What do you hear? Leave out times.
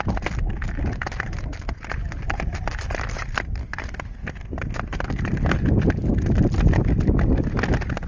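Ice skates gliding and scraping over thin, clear lake ice, with many sharp crackles and clicks from the ice.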